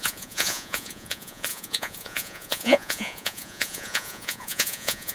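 Irregular sharp clicks and crackles, several a second, in a kitchen where a family is eating by hand from steel bowls. About two and a half seconds in there is a brief vocal sound.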